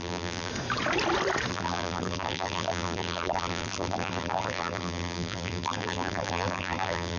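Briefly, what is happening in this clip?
Kayak paddle strokes in calm water.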